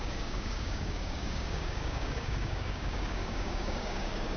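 Boeing CH-47 Chinook tandem-rotor military helicopters passing low overhead: a loud, steady rotor beat over a dense rumble, which the onlookers call powerful.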